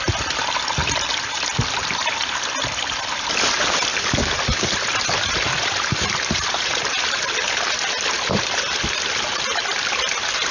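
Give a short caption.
Small mountain creek trickling over rocks, a steady faint splashing hiss.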